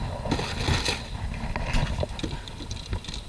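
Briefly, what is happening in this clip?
Scattered knocks and light rattles from a plastic sit-on-top kayak and its fittings being handled, muffled as heard through a sealed GoPro housing.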